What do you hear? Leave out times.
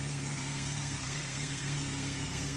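Kawasaki 1000 motorcycle's inline-four engine idling steadily, with no revving.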